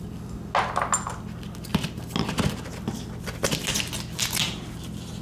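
Screwdriver working on an old ceiling electrical box and its hanger bar as the box is taken out of the drywall: scattered metallic clicks, clinks and small scrapes, a few of them in quick clusters.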